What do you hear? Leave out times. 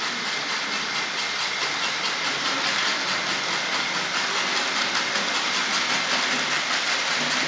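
Tri-ang Hornby OO-scale model steam locomotive Lord Westwood running on track, its 3D-printed chuff-chuff sound box giving a fast, even hissing chuff. Under it are the steady high whine of its motor and the rattle of wheels on rail.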